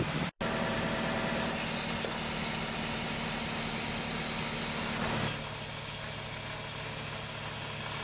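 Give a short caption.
A machine's diesel engine runs loudly and steadily.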